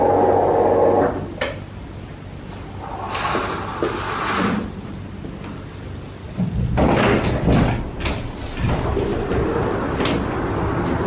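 A steady hum cuts off about a second in. Then comes a soft rustle as a curtain is drawn along its rail. About six and a half seconds in, a balcony door's handle and frame give a quick run of sharp clicks and rattles as the door is opened, and a steady outdoor background follows.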